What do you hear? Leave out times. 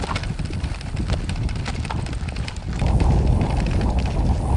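Boots walking steadily on packed dirt, with a measuring wheel rolling alongside.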